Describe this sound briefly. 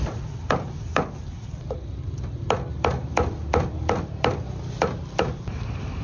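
Roadside street ambience: a steady low rumble of traffic.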